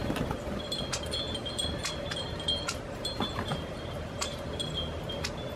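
Wind chime clinking irregularly, a dozen or so light strikes, each ringing briefly on high notes.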